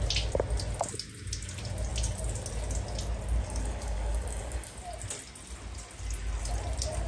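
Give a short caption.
Handheld shower head spraying water, with splashing and dripping onto a plastic stool and a tiled floor: a steady hiss of water dotted with small drips.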